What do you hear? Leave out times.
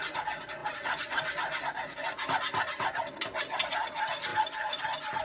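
Wire whisk scraping round a small saucepan in fast, regular strokes as a cream sauce is whisked.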